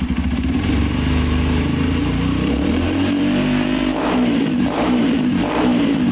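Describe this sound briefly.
Honda four-stroke dirt bike engines through aftermarket slip-on mufflers: the first is blipped up and down in quick, repeated revs.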